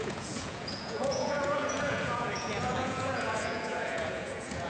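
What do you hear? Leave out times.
A basketball being dribbled on a hardwood gym floor, with short, high sneaker squeaks scattered throughout.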